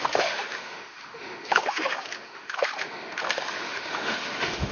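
Small hooked fish splashing and thrashing at the pond's surface on a tenkara line, in short irregular splashes and water sloshes, with a low thump near the end.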